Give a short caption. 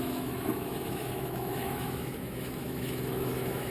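Motorboat engine running at a steady hum, with the wash of choppy water around the hull.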